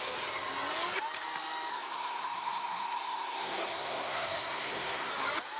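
EGO CS1800 56V cordless electric chainsaw cutting through a wooden block under hard down pressure: its steady motor whine sags in pitch as the chain loads up and recovers, but the motor does not stall. Near the end the saw comes free and the whine rises briefly, then falls away.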